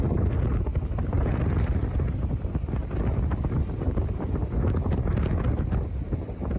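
Wind buffeting the microphone, with the wash of breaking sea waves and surf underneath.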